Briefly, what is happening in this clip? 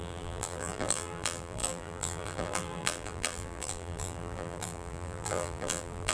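Cashews frying in ghee in a stainless steel kadai.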